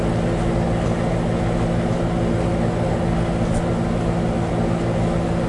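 Steady mechanical hum of room background noise, with a faint click about three and a half seconds in.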